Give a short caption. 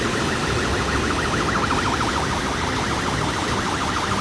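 Loud, steady roar of rushing floodwater, with a high, fast-pulsing siren-like alarm tone sounding over it throughout.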